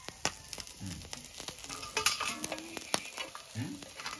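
Small river fish sizzling in oil on a flat iron tawa, with a metal ladle scraping and clicking against the pan. Toward the end the fried fish are scraped off the tilted tawa into a steel plate.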